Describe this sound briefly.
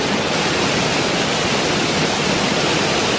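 River rapids: fast whitewater rushing and churning over and around a boulder in a steady, unbroken wash of noise.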